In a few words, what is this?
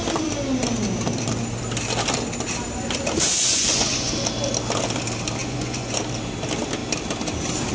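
injection moulding machine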